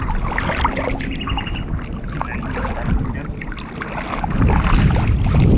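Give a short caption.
Shallow water lapping and sloshing right at the microphone, which is held at the surface, with wind rumbling on the microphone.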